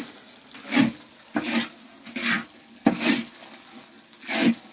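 A wooden paddle stirring thick, sticky kalu dodol paste in a large metal pan: a rhythmic run of short scraping, squelching strokes, about one a second.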